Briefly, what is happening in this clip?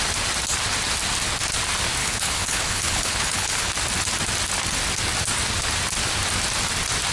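Steady rain falling, an even hiss with many scattered sharp ticks of drops landing.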